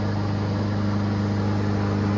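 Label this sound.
lawnmower engine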